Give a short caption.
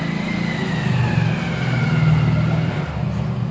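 A motor vehicle passing.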